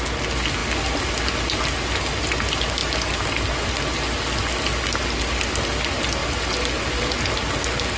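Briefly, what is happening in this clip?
Potato sticks frying in a skillet of foaming oil: a steady sizzling hiss with many small scattered pops and crackles, the moisture still boiling out of the pale, barely cooked potatoes.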